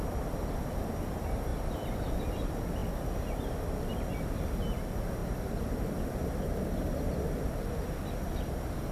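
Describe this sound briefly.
Steady wind rumble on the microphone and tyre noise from a bicycle riding over paving stones and an asphalt path, with a few faint high bird chirps.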